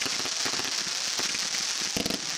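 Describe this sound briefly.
Fireworks display: ground fountains spraying with a steady loud hiss, broken all through by sharp pops and crackles.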